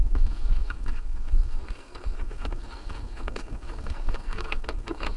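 Wind buffeting the microphone with a low rumble, over a run of small plastic clicks and rattles as hands work the plastic air-filter cover on a Cub Cadet zero-turn mower's engine. The clicks come thickest in the last couple of seconds.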